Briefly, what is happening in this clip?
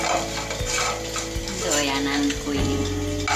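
Chestnuts being stirred and turned in a non-stick frying pan, with scattered light knocks and clinks of the utensil and a faint sizzle.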